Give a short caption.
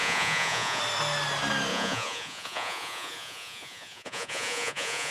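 Corded electric drill driving screws into wood. Its motor whine starts and stops in many short runs with brief pauses between, the pitch rising and falling within each run.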